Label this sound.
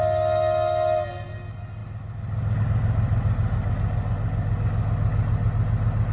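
freight train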